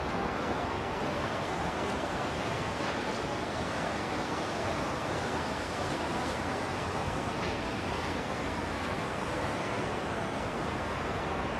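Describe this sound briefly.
Steady, even rushing noise of wind and harbour water, with no distinct events.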